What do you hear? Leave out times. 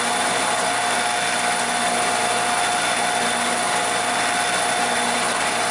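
CNC router spindle motor running at a steady speed with a twist drill bit in its chuck, drilling a shallow centre hole into a UHMW plastic plate.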